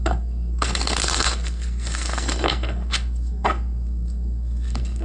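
A Soul Journey oracle card deck being shuffled by hand: a quick flurry of card flicks about half a second in, followed by a few single card taps and slides, over a steady low hum.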